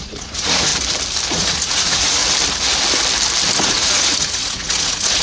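Chewing a mouthful of pizza: a continuous run of small wet clicks and smacks.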